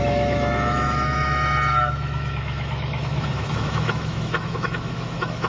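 Car horn sounding one steady, two-toned honk for about two seconds, stopping abruptly, over the steady engine and road noise of the moving car, which carries on after the horn stops.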